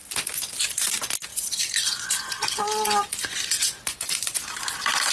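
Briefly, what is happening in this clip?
A latex layer studded with rhinestones being peeled off the scalp, face and neck.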